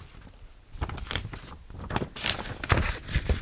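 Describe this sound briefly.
Irregular rustling and crackling.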